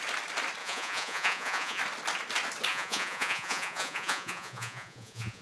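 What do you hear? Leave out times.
Audience applauding.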